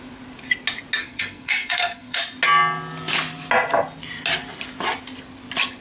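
Metal spoon stirring yeast-water into bread sponge in a stainless steel mixing bowl, clinking against the bowl in a run of sharp taps; one knock near the middle leaves the bowl ringing for about a second.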